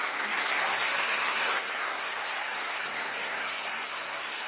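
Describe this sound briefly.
Theatre audience applauding.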